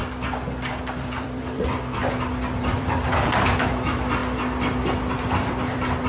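XL American bully dog panting, a run of uneven breaths with the loudest about halfway through.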